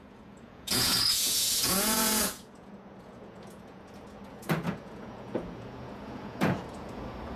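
A loud burst of hissing air lasting about a second and a half, turning into a wavering whistle at its end. It is followed by a few sharp knocks and clunks.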